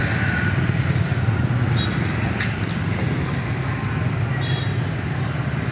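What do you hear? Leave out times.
Steady motorbike traffic passing on a wet street: many small engines running together, with tyres hissing on the wet road.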